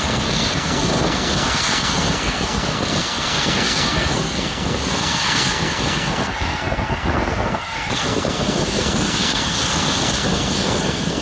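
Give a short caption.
Jet aircraft engines: a regional jet running at taxi power close by, over the steady rumble of an airliner on its takeoff roll across the airfield.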